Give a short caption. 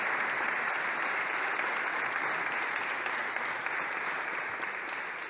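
Congregation applauding.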